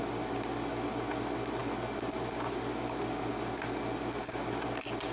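A steel pick prying at the retaining clip on the back of a small pin-tumbler lock cylinder, giving scattered light metallic clicks that come more often in the second half.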